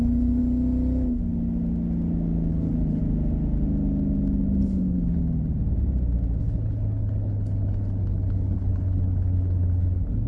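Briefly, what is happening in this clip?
A 2001 Mustang GT's 4.6-litre V8 with the cat-back exhaust removed, heard from inside the cabin while driving.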